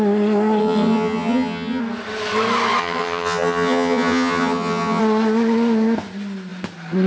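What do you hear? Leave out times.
Rally cars, among them an Opel Adam R2 and a Peugeot 208 R2, passing one after another at full throttle, their engines revving high and dropping in pitch at each gear change and lift-off, with tyres squealing through the bend. Each car's note rises and falls as it comes through, and there are brief breaks between passes.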